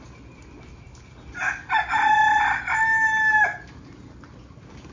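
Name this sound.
rooster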